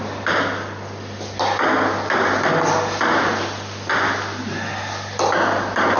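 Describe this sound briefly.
Table tennis ball being hit back and forth in rallies: quick runs of sharp clicks as the ball strikes the paddles and the table, with short gaps between points.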